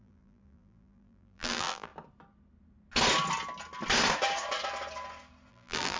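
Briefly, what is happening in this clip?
KWC Mini UZI CO2 blowback BB submachine gun firing short bursts, about six in all.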